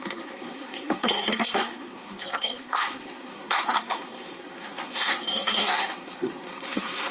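Metal and plastic meat-grinder attachments clinking and knocking together as they are lifted and handled, in four short clusters of clicks with a faint metallic ring.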